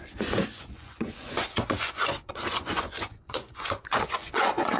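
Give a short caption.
Hands handling and opening a small cardboard box: cardboard rubbing and scraping with scattered clicks and taps.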